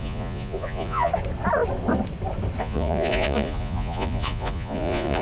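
Three-week-old pit bull puppies play-fighting, giving a few short squeaky calls about one and one and a half seconds in, with fainter little vocal sounds and scuffling through the rest.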